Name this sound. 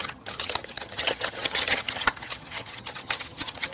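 plastic bag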